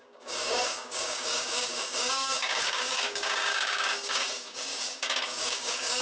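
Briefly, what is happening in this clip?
Cloth rubbing and wiping against the tile wall around a wall-mounted toilet tissue holder.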